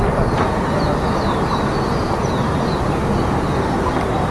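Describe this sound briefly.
Outdoor ambience.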